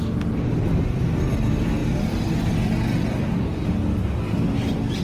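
Street traffic noise: a motor vehicle passes by, swelling through the middle and fading.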